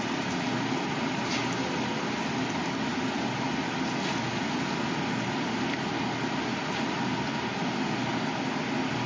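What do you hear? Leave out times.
Egg batter frying in hot oil in a nonstick wok: a steady sizzle over a low, even rumble.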